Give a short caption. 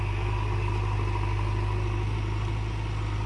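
JCB 3DX backhoe loader's diesel engine running steadily while the machine works through deep mud.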